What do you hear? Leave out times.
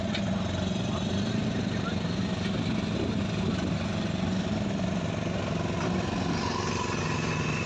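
Adventure motorcycle engines idling together in a steady low rumble.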